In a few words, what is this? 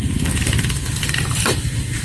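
rumble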